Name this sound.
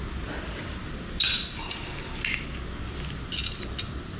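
plate bender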